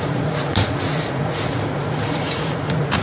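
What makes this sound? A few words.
thread and nails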